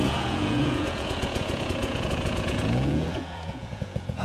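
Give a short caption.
Husqvarna TE300i two-stroke enduro motorcycle engine being ridden off-road, revving up and down with the throttle.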